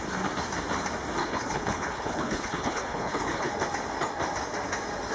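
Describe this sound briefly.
A freight train of BCNA covered wagons rolling past close by, its wheels clattering steadily over the rail joints, with a faint high tone that comes and goes.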